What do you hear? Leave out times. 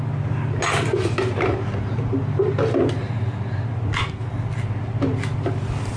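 Hard plastic Beyblade spinning-top parts being handled and fitted: scattered light clicks and clinks.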